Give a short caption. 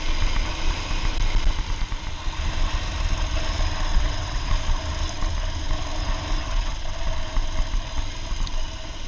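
Aprilia Tuareg 660's parallel-twin engine running at low revs along a dirt lane, its pitch rising and falling with the throttle, over a heavy low rumble.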